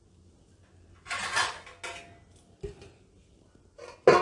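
A stainless steel plate is handled and set down over a stainless steel bowl as a lid. A scraping clatter comes about a second in and a short knock near three seconds. Near the end comes a sharp metallic clank that rings on briefly.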